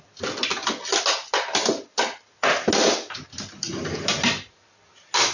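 Kitchen handling noises: irregular rustling and clattering with a few sharp knocks, the loudest about two and a half seconds in.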